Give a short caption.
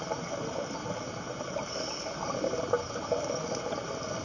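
Scuba regulator breathing heard underwater.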